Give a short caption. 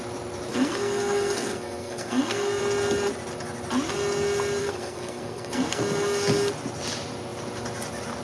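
Automatic jar-labeling machine running: a steady hum from the conveyor, with a short whirring burst as each jar is labeled.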